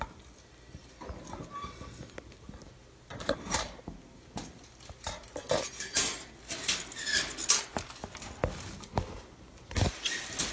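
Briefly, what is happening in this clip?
Budgies clattering at their toys and cage.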